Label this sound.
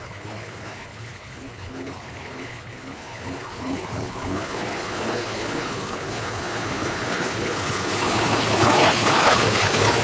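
car engine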